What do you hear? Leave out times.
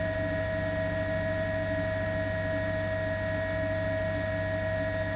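Steady hum of several fixed tones over a faint hiss, unchanging throughout: the turbine and gearbox whine of a news helicopter.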